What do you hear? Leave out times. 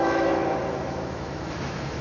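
Freight locomotive air horn, a chord of several tones, sounding four blasts in the long, long, short, long pattern of the standard grade-crossing signal.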